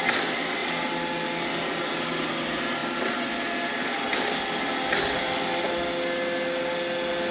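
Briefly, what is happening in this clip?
Roomba robot vacuum running on a tile floor: a steady whirring hum from its motors and brushes, with scattered sharp clicks.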